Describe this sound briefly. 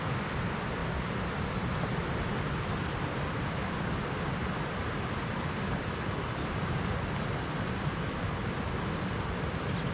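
Soft steady hiss of rain on the river with a few faint bird chirps.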